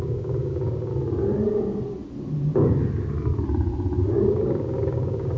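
Two long, wavering cries with a falling-and-rising pitch over a steady low rumble. The second starts suddenly about two and a half seconds in and is the louder.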